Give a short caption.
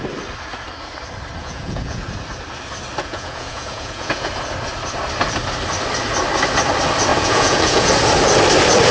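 Steam-hauled passenger coaches passing close, their wheels clicking in a steady rhythm over the rail joints.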